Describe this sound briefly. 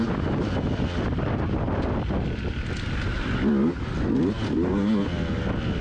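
Dirt bike engine revving up and down under load, its pitch rising and falling again and again as the throttle is worked.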